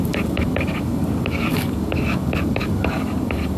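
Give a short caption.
Stylus tapping and sliding on an iPad's glass screen while words are handwritten.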